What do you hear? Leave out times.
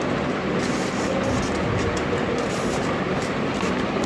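Steady background hiss with a few faint crackles from a sheet of A4 paper being handled and folded.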